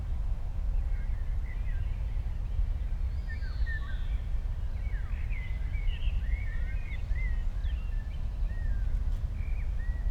Berlin, Buch, Mittelbruch / Torfstich - wetland, nature reserve
18:00 Berlin, Buch, Mittelbruch / Torfstich 1